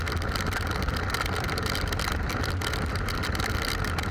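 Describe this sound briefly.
Touring motorcycle cruising at steady highway speed in the rain: an even engine drone under wind rush and the hiss of tyres on a wet road, with no change in speed.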